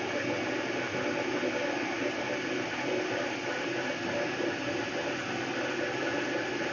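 MakerBot Replicator 2 3D printer running mid-print: a steady fan hiss with the stepper motors humming as the extruder moves over the bracelet layer.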